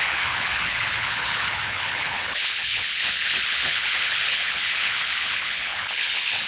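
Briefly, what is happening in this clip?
HO scale model trains running on track: a steady whirring hiss of wheels and small motors, broken by two abrupt changes in tone.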